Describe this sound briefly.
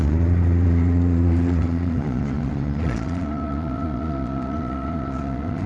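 Bus engine and drivetrain heard from inside the passenger saloon as the bus drives, the engine pitch rising and falling several times as it accelerates and changes gear.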